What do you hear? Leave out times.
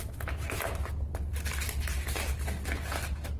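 Paper seed packet rustling and crinkling as it is handled and pinched open, in short irregular bursts.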